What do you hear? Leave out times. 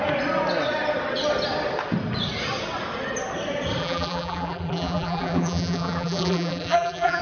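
Basketball game in a gymnasium: indistinct voices of players and spectators echo through the large hall over a basketball bouncing on the hardwood court.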